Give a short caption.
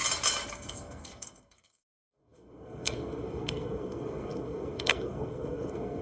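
A cat crunching and chewing a crisp romaine lettuce leaf, with scattered sharp crunches over a steady low hum.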